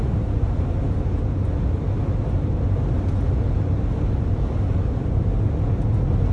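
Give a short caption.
Steady drone of engine and tyre noise heard inside a Toyota van's cabin while it drives along a highway, mostly low rumble, at an even level throughout.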